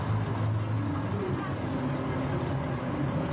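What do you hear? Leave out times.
Diesel engine of the Coca-Cola Christmas truck, an American-style semi tractor, idling with a steady low hum, under the chatter of a crowd.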